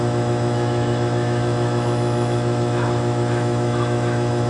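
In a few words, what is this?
hum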